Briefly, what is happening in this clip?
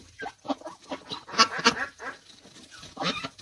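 Domestic ducks feeding on grain off the ground. Short quacking calls come in clusters, and a steady run of quick clicks and pecks of bills on the dirt sounds throughout.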